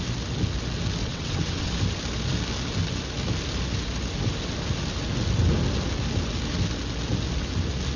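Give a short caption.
Heavy hurricane rain beating on a moving car's windshield, heard from inside the car as a steady hiss over a continuous low rumble.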